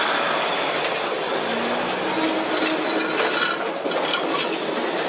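Train rolling slowly past at close range: a steady rumble of wheels and carriages, with clinks and rattles about three to four seconds in.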